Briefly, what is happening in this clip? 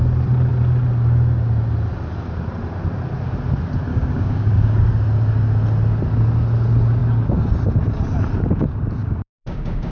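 Motor vehicle engines running: a steady low hum.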